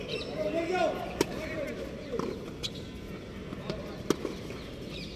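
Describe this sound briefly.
Tennis racquets striking the ball in a rally.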